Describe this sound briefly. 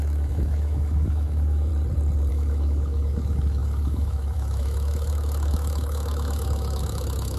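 Gusting wind on the microphone with the straight-piped engine of an International Harvester TD-6 crawler running.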